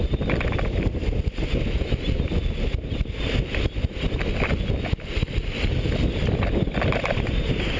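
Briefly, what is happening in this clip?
Loud wind buffeting the microphone over the rush and splash of water breaking along the hull of a sailboat heeled over and moving fast under sail.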